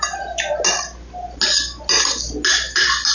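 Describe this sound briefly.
Metal spoon clinking and scraping against a clear bowl as stew is scooped up: a string of sharp clinks.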